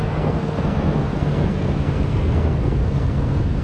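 Motorboat engine running with a steady hum while the boat is under way, with wind buffeting the microphone.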